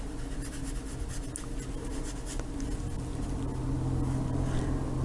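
Soft, faint strokes of a watercolour brush on textured paper, with a steady low hum underneath that grows louder in the second half.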